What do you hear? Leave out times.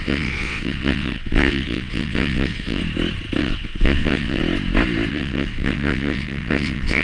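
Dirt bike engine running steadily while riding over a rough gravel track, heard close from the bike itself, with many sharp knocks and clatters over the bumps.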